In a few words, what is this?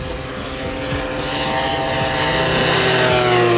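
model airplane engine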